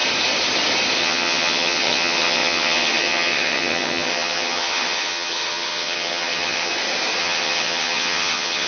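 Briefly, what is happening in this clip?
Jet turbine running steadily on an airport apron: a continuous rushing hiss with two thin, steady high-pitched whining tones over it.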